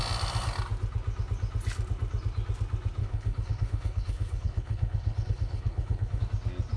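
Compact portable electric tyre inflator running with a rapid, steady, low pulsing as it pumps air into a motorcycle tyre's inner tube. A hiss of air sounds at first and stops about half a second in.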